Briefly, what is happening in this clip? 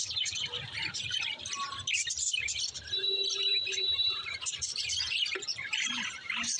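A flock of budgerigars chattering, many overlapping chirps and warbles with no break.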